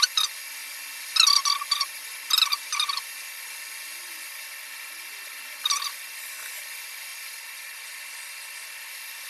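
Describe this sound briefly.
Hot-air rework gun blowing at full airflow, a steady hiss, as it heats a solder joint for desoldering.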